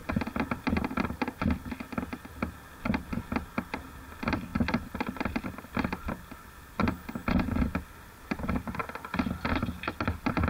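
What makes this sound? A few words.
clicks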